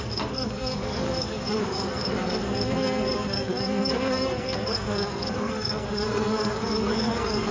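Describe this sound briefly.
Honey bees buzzing at a hive entrance: a steady, many-bee hum that wavers slightly as individual bees fly past the microphone.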